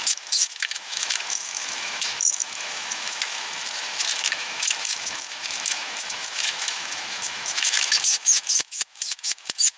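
Light, irregular metallic clicks and small rattles from hand tools and small metal parts being handled at an engine block, with no steady rhythm.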